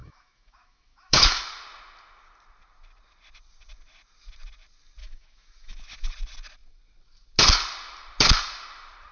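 Three loud gunshots from a hunting gun: one about one and a half seconds in, then two close together near the end, under a second apart, each followed by a ringing echo.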